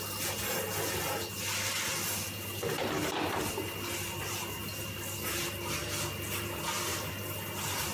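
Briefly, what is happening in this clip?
Kitchen room noise.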